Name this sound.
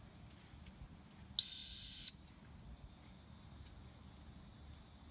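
whistle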